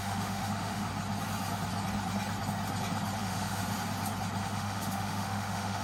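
A steady, unchanging low mechanical hum.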